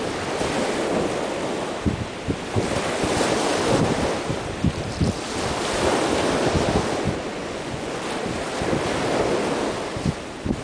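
Small waves breaking and washing up on a sandy shore, the surf swelling and fading about every three seconds. Wind buffets the microphone in short low thumps throughout.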